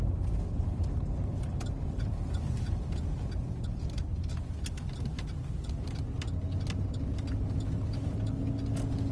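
Engine and road noise inside a moving sheriff's patrol car: a steady low rumble. A faint steady hum joins it about six or six and a half seconds in.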